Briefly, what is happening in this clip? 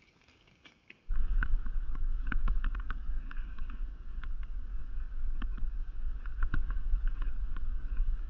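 Action-camera audio from mountain bikes riding forest trails: wind buffeting the microphone and the rattle and clatter of the bike over gravel and wooden boardwalk planks.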